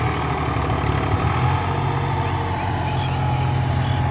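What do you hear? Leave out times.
Diesel farm tractor engine running steadily under load while it pulls a cultivator through the soil. The engine note wavers as the load changes, and it grows louder as the tractor comes closer.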